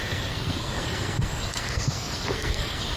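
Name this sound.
birds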